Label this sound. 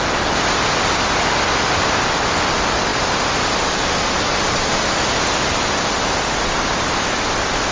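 ambient noise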